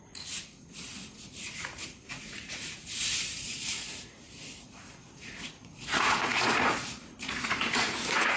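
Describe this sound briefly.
A utility knife cutting out a stencil sheet: a run of scratchy scraping strokes as the blade drags through the sheet, along with rustling as the sheet is handled and turned.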